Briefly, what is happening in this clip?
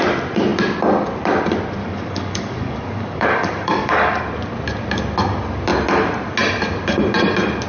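Metal spoon clinking and scraping against a stainless steel bowl while stirring sticky rice, in many irregular sharp clicks with a brief metallic ring.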